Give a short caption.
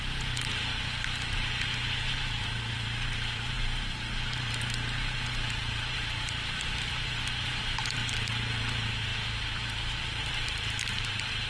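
KTM 690 single-cylinder trail bike engine running steadily on the move, heard from the rider's helmet.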